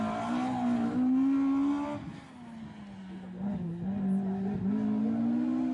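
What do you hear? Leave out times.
Classic rally car engines revving hard, the pitch climbing and dropping repeatedly as the cars accelerate, lift and change gear through the bends of the stage.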